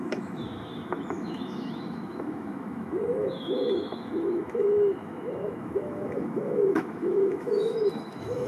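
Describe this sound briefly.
A pigeon cooing.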